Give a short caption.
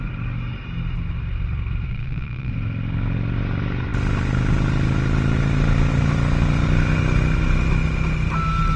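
2003 Harley-Davidson Electra Glide Classic's Twin Cam 88 V-twin engine running under load on a winding uphill climb. Its pitch dips and climbs again several times as the throttle is rolled off and back on.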